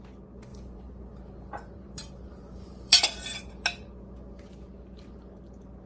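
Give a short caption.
Metal kitchen knife scraping and clinking against a bowl while spreading olive relish.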